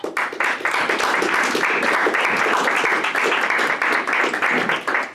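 Audience applauding. The clapping starts just after the opening and dies away near the end.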